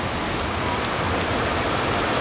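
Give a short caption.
Steady, even hiss of outdoor background noise, with no distinct bird calls.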